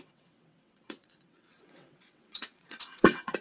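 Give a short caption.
Sharp plastic clicks and clacks from a toy grabber claw snapping and small plastic toy trash bins being handled. The clicks come singly.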